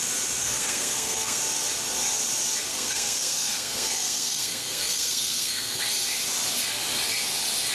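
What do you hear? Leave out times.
Tormach 1100M CNC mill cutting aluminum with an end mill under mist coolant.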